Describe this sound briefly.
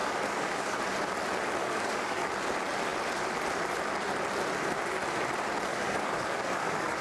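Sustained applause from a large group of members of parliament clapping steadily in the chamber.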